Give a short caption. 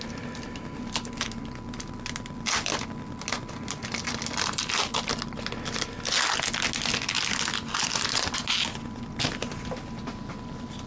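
A foil booster-pack wrapper being crinkled and torn open.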